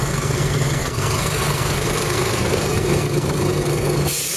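A bus engine running close by: a steady low hum under a loud, even rumble. Near the end the hum drops away and a bright hiss takes over.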